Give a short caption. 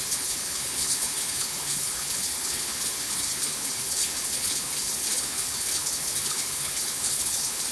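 Shower head spraying water in a tiled shower: a steady, even hiss, strongest in the high range, with no change throughout.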